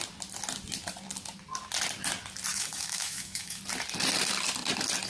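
Crinkling of a small foil packet handled in the fingers, growing louder about three and a half seconds in.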